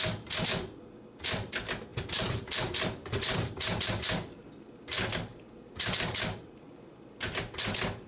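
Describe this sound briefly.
Keys of a 1937 Smith-Corona manual typewriter being typed, the type bars striking the paper on the platen in quick irregular runs of sharp clacks with short pauses between. It is the first test typing after a cleaning and repair.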